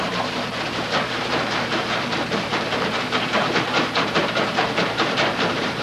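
Rapid, irregular rattling and crinkling of a plastic container gripped in a trembling hand, several clicks a second without pause. The shaking is the hand tremor of Parkinson's disease.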